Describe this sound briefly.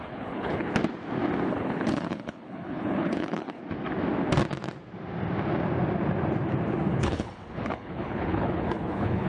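Aerial fireworks display: shell bursts bang one after another over a continuous crackling wash.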